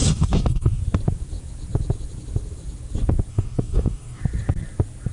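Handling noise right on the microphone: a dull rumble with irregular knocks and ticks, starting with a strong knock.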